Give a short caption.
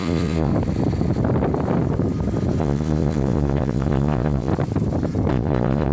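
Wind rushing and buffeting over the microphone of a moving vehicle, mixed with the steady drone of its engine and road noise.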